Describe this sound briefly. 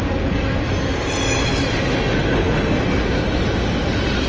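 Freight train gondola cars rolling past close by: a continuous rumble of steel wheels on rail, with steady squealing tones from the wheels running through it.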